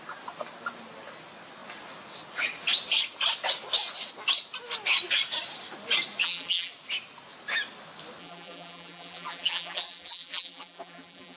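Baby macaque screeching in rapid strings of short, high-pitched squeals, distress cries as an older monkey grabs and pulls at it. There is one long bout starting about two seconds in and a shorter one near the end.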